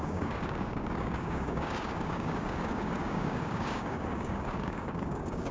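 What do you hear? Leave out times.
Steady wind noise on the microphone together with road noise from a moving pickup truck.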